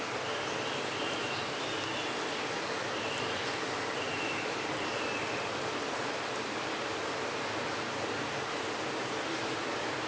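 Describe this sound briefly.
Steady crackling sizzle of the hot, cheese-topped spicy chicken, cutting off abruptly.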